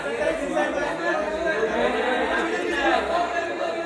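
Many voices talking over one another at once: crowd chatter with no single voice standing out.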